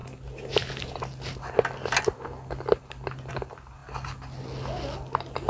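Close-miked chewing of soft banana: wet mouth clicks and smacks scattered irregularly, over a low steady hum.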